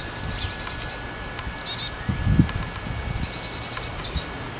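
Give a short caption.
Unidentified songbirds calling over and over from the tree canopy.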